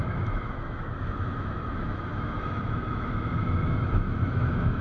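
Motorcycle running at a steady cruising pace, engine rumble with a faint steady whine and wind noise over the camera microphone.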